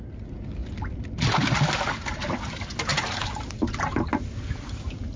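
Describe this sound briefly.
Water splashing and dripping as a gill net is hauled up out of the river into a boat.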